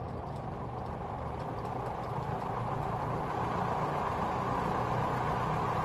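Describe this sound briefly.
SMC D4W36 36-inch ceiling fan with a 12-pole motor, running on its freshly replaced bearings under a low steady motor hum.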